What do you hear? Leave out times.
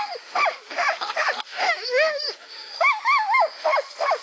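A team of harnessed sled dogs barking and yipping, many dogs calling over one another.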